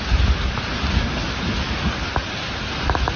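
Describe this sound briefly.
Steady rain falling during a thunderstorm.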